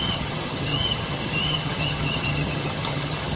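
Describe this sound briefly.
A bird calling.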